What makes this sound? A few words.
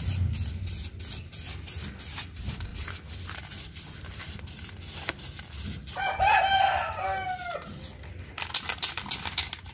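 rooster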